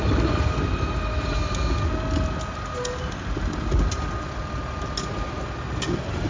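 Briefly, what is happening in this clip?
Garbage truck's diesel engine running.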